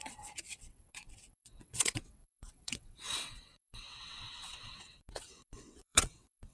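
Trading cards being handled: cards clicking and sliding against one another as a pack is gone through one card at a time. There are two sharper snaps, a little under a third in and near the end, and a short sliding rasp just past the middle.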